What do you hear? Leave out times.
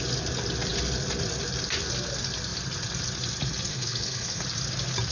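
Flour-coated chicken wings deep-frying in hot oil.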